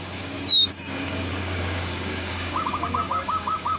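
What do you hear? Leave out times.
Cows in a walking herd mooing.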